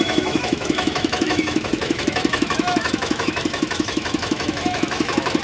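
Small vehicle engine idling, a steady even chug of about six or seven beats a second.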